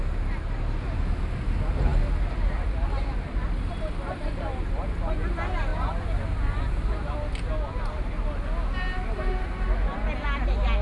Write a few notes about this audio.
At the intersection, Traffic Sound, Bell tower, Ship's whistle sound, Very many people and tourists, Binaural recording, Zoom H6+ Soundman OKM II